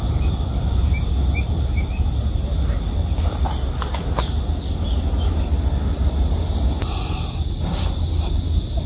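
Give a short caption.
Outdoor insect sound: short chirps repeating in small groups.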